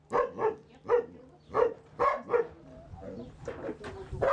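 A dog barking repeatedly in short, separate barks.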